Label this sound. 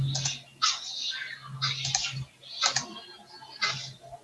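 computer keyboard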